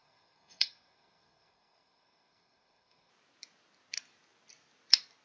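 Sharp plastic clicks as the snap-fit housing of a Vision ZL7432US in-wall Z-Wave micro switch is pried apart: a pair about half a second in, then several more in the last two seconds, the loudest near the end as the cover comes off the circuit board.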